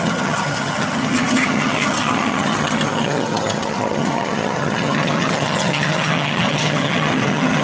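Model trains running on the layout: a steady whir of small motors and wheels on track with scattered light clicks, growing a little louder about four and a half seconds in.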